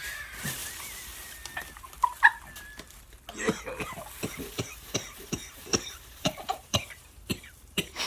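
People coughing and gagging after chewing a spoiled-milk-flavoured BeanBoozled jelly bean. A thin, wavering high whine runs for the first three seconds, then comes a run of short sharp clicks and crackles as bags are held to the mouth.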